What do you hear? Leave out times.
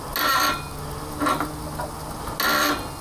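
Ungreased pivots of a cable-operated 'mousetrap' lever mechanism creaking as it is worked, five short creaks.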